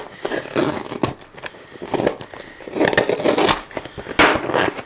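A knife cutting through duct tape and cardboard along the top of a sealed box: a series of irregular scraping, crackling cuts, the loudest near the end.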